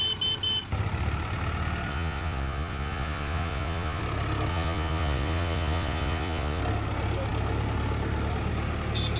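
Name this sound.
tractor engine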